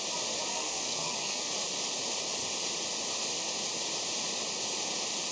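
Small waterfall pouring over boulders into a rocky stream pool: a steady, unbroken rush of falling water.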